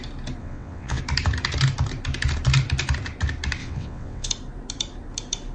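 Typing on a computer keyboard: a quick run of keystrokes, then a few separate clicks near the end.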